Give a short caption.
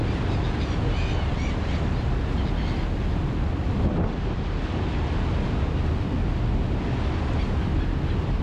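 Steady rush of a passenger ferry's churning wake behind the stern, with wind buffeting the microphone and a constant low rumble underneath.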